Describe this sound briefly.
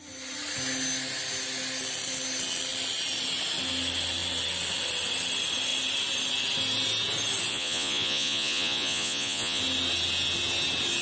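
Handheld angle grinder with a thin cut-off disc cutting into a steel plate.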